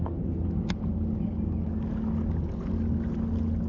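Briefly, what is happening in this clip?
Outdoor wind and water washing against jetty rocks.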